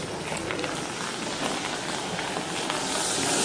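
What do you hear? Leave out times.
Steady rain falling on wet ground, with scattered sharp drips and ticks.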